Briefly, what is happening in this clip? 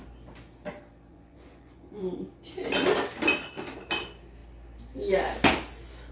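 Kitchenware clattering off-camera.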